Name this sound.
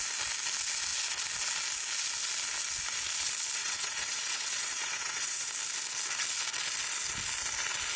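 arc welder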